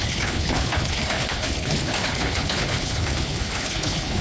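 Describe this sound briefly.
Hail pelting down on pavement and parked cars.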